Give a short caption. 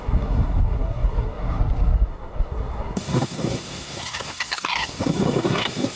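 Outdoor ambience.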